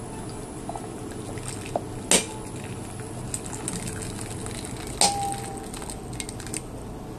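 Hot water poured faintly into a ceramic bowl, broken by two sharp clinks about three seconds apart; the second rings briefly.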